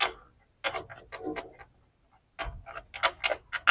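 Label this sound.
ratchet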